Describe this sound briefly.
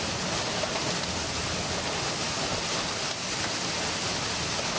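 Heavy rain driving against a car's roof and windows during a severe thunderstorm, heard from inside the cabin as a loud, steady, unbroken hiss.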